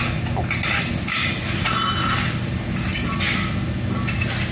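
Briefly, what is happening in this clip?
Metal parts clinking and knocking as an air cylinder is fitted into its steel mount with pins.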